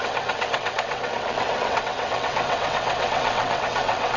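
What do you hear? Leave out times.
Bench-top combination belt and disc sander running steadily, with small pine pieces pressed onto the moving sanding belt.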